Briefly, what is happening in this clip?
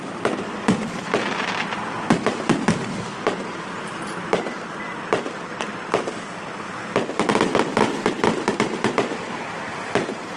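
Fireworks display.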